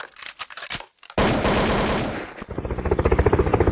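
Gunfire: scattered single shots, then a sudden loud burst about one and a half seconds in, followed by rapid automatic fire at about ten rounds a second.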